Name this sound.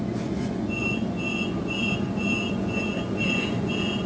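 train door chime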